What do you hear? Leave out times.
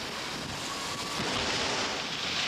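Fireworks display: aerial shells bursting.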